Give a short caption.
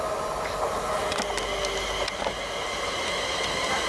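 Siemens Desiro Class 350 electric multiple unit running into the station, a steady whine of several held tones over running rumble, growing louder as it draws nearer.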